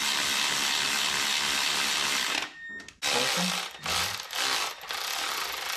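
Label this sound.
electric ratchet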